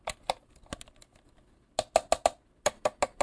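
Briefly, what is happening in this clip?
Fingers tapping on the plastic earcup shells of a Gamepower Fujin 7.1 gaming headset.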